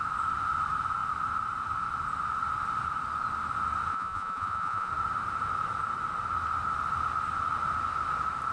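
A chorus of periodical cicadas singing, one steady, unbroken hum with no rise or fall.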